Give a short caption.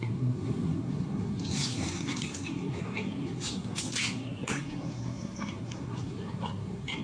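Close-up biting and chewing of a large stuffed wrap roll: quiet mouth sounds over a steady low hum.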